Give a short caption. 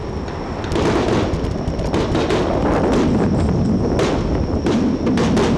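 Fireworks going off in quick succession, many sharp bangs close together and very loud.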